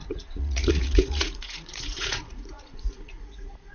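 Clear plastic packaging bag crinkling and rustling as it is handled and opened, with a low bump of handling at the start; it tails off into a few small ticks and rustles.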